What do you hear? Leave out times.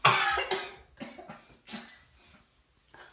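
A woman coughing and gagging in a string of short throat bursts.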